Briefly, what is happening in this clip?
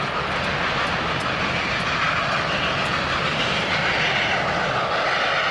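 Western Maryland Scenic Railroad 734, a 1916-built 2-8-0 Consolidation steam locomotive, working a freight train upgrade: a loud, steady roar of exhaust and rolling train with no distinct beat.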